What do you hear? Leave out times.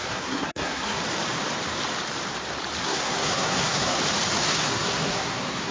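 Sea surf breaking and washing over shoreline rocks.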